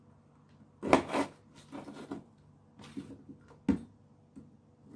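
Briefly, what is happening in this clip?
A knife cutting raw potatoes on a serving tray used in place of a chopping board.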